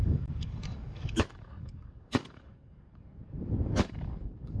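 Three shotgun shots from semi-automatic shotguns at pigeons coming in to decoys: two about a second apart, then a third near the end. A low wind rumble on the microphone fills the first second.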